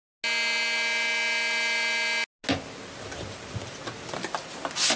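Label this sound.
powder coating gun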